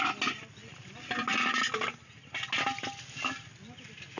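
Bursts of rustling and clattering from empty plastic bottles and a pot being handled in long grass, four times, the loudest about one and a half seconds in.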